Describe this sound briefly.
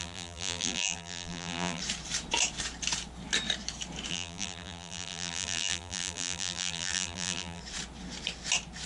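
A brush scrubbing dust from the fan and fins of an Intel stock CPU cooler in a run of short, scratchy strokes.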